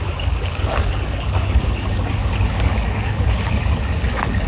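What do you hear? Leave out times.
Creek water trickling over rocks.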